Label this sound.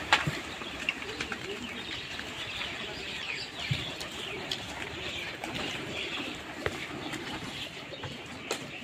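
pigeon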